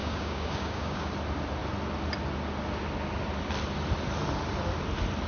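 Steady hiss and low hum from a steam locomotive standing in steam, with a few faint clicks.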